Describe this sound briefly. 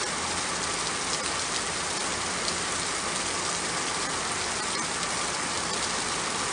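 Heavy rain falling, a steady, unchanging downpour.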